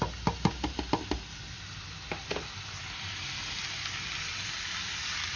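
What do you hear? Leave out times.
Diced raw chicken frying in hot oil with garlic and herbs in a ceramic-coated frying pan, stirred with a spatula.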